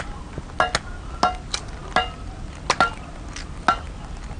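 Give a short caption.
Axe chopping wood.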